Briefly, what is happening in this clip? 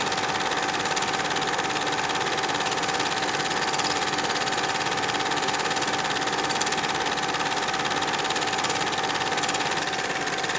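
Steady mechanical whirr with a constant high hum and no pauses, the running sound of a film projector playing back silent home-movie footage.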